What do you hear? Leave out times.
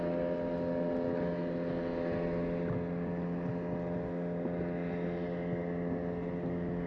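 Outboard motor of an inflatable boat running under way.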